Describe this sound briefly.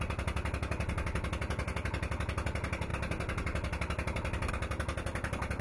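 Boat engine running steadily, with a low rapid pulse under the rush of wind and water.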